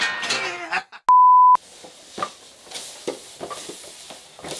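A woman's voice, then a steady beep about half a second long: a censor bleep over a word. After it come faint knocks and scuffs as a flat-pack cardboard box is moved on the floor.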